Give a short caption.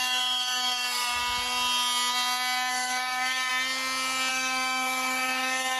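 DeWalt DCS356 cordless oscillating multi-tool running with a wood blade plunge-cutting into a wooden beam.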